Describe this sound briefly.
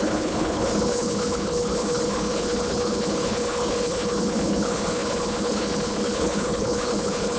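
Titan AirCoat air-assisted airless paint sprayer running: a steady machine hum from its motor and pump, and the hiss of paint spraying from the gun, which swells and fades as the trigger is worked. A lower hum cuts in and out several times.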